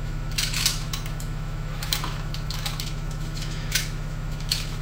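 Light, scattered clicks and taps of a revolver being spun in the hand and slipped into and out of a belt holster, over a steady low hum.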